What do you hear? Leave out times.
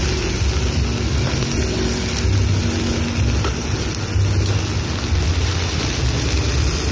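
Chicken wings sizzling on a charcoal grill grate, a steady hiss, with a low uneven rumble underneath.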